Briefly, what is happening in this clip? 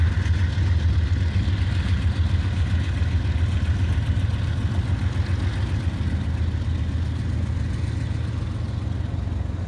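Diesel freight locomotives running past, with a steady low engine drone that slowly fades as they pull away, mixed with the rumble of rolling freight cars.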